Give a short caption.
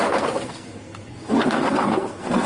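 Hand-lever French fry cutter clacking as potatoes are pressed through its blade grid.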